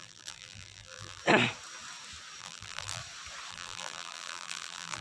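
A hunting dog gives one short, loud bark about a second in, over a steady background hiss.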